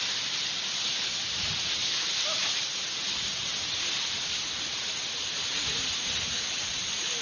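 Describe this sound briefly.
Steady rushing hiss of water falling down a partly frozen waterfall.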